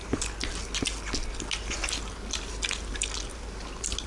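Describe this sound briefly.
Two people chewing mouthfuls of mutton biryani eaten by hand, with many small wet clicks from their mouths and fingers over a low steady hum.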